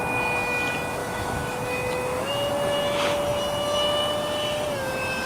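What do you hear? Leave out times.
Electric ducted-fan motor of an RC F-18 Hornet jet whining in flight.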